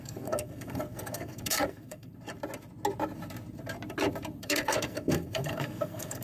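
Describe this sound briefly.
Irregular clicks, taps and knocks of plastic toy horse-trailer parts being handled, over a steady low hum.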